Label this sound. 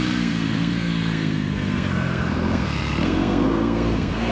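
dirt bike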